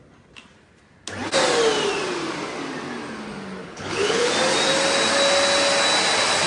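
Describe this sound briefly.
Euro Fine EF6239 1000-watt handheld vacuum cleaner motor.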